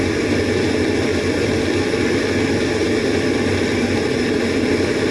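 Propane hand torch burning with a steady rushing hiss, its flame held on an aluminum RV water-heater tank to heat it for brazing with an aluminum rod.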